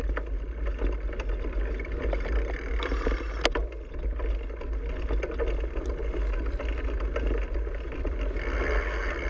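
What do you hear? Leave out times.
Bicycle rolling over a rough dirt track, heard from a camera mounted on the bike: a steady low rumble with sharp clicks and rattles now and then from bumps.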